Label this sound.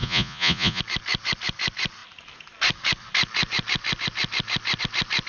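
airsoft rifle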